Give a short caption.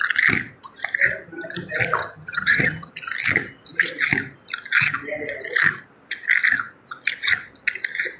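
Freezer frost being chewed.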